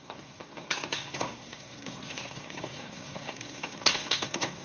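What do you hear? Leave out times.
Bicycle drivetrain spinning in place.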